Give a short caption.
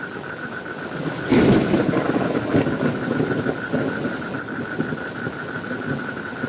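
Steady heavy rain with thunder.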